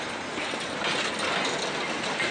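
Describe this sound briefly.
Slow goods train of four-wheeled wagons rolling past.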